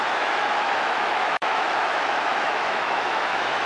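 Football stadium crowd noise, a steady wash of many voices with no single call standing out. It breaks off for an instant about one and a half seconds in.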